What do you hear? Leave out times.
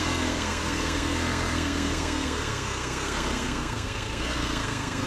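KTM EXC enduro dirt bike engine, heard close from the rider's own bike, running in low gears on a rough trail, its pitch rising and falling as the throttle opens and closes.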